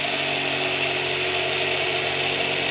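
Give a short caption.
Electric drill clamped upright as a homemade drum sander, its motor running steadily with a high whine while fibreboard is sanded against the drum.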